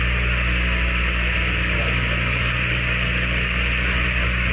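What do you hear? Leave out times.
Steady hiss and low electrical hum of an old film soundtrack, slowly growing louder.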